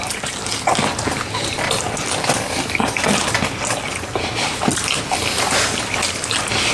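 People biting into and chewing a guacamole bacon burger close to the microphone: a stream of small, irregular wet clicks and crunches.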